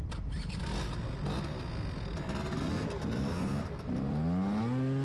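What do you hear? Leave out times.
Small scooter engine running low and steady.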